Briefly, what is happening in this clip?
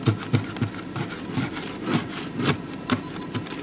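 Car engine idling, heard from inside the cabin, with irregular sharp ticks and knocks through it.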